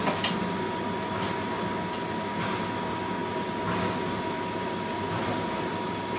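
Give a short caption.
Kitchen range hood fan running with a steady whir and a thin steady whine.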